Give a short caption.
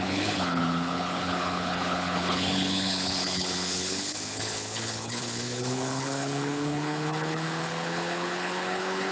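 A VW Golf R MK7's turbocharged 2.0-litre four-cylinder engine, with a hybrid turbo, catless downpipe and resonator delete, being run through repeated revving pulls on a hub dyno.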